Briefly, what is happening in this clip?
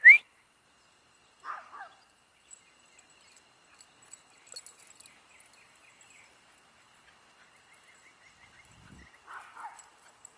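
A person whistles four short rising whistles in quick succession, calling a puppy. A couple of faint, short puppy yips follow later.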